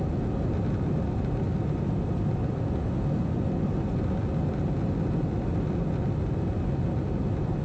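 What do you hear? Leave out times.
Steady jet airliner engine and airflow noise heard inside the passenger cabin: a deep, even rumble with no change in level.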